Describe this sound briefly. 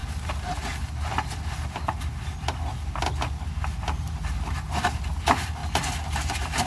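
K&N HP-2005 oil filter being fitted and spun onto the engine's filter mount by a gloved hand: scattered clicks and rubbing.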